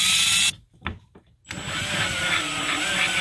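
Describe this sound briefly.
Scattered faint scraping and clicks of a utility knife cutting Coroplast corrugated plastic sheet.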